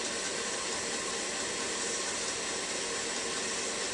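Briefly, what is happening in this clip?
Electric tilt-head stand mixer running steadily, its beater blending butter, shortening, confectioner's sugar, egg and extracts in a stainless steel bowl until smooth: the creaming stage of cookie dough.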